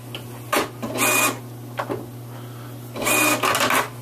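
Lexmark Z715 inkjet printer's mechanism running in two short bursts, about a second in and again near the end, with a click before the first. It shows the printer is powered on even though the computer reports that it cannot communicate with it.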